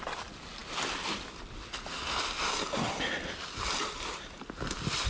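Footsteps crunching through dry fallen leaves: an uneven run of crunches and rustles.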